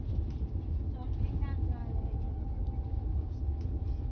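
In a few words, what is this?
bus engine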